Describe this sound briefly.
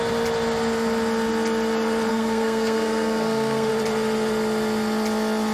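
Honda CBR650R's inline-four engine running under way at a steady cruise.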